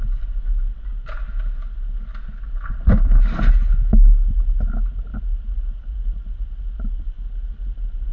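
Muffled low rumble and rubbing of a camera being carried along a cave passage, with two loud knocks about three and four seconds in.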